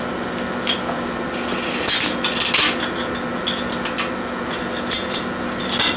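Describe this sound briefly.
Loose bicycle roller chain clinking and rattling against the chainrings and crank as it is wrapped up on them by hand, in irregular bursts of metal clicks with a few sharper knocks.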